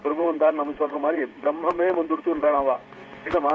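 Only speech: a man talking, on a narrow-band recording with little above the middle of the voice range, over a steady low hum.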